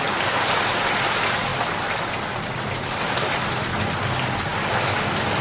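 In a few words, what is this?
rain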